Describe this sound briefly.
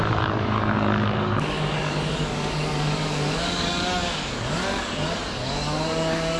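Two-stroke chainsaw used by loggers felling trees.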